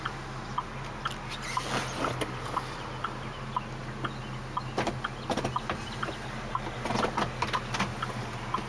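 Hazard-light flasher ticking steadily inside the cab of a 2005 GMC Canyon, over the low hum of its Vortec 3500 inline-five idling. A few louder knocks stand out among the ticks.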